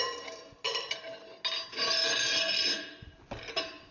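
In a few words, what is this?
arc welder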